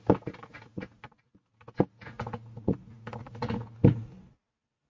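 Someone writing by hand: a run of short taps and scratches, with a few louder knocks about two and four seconds in, stopping about a second before the end.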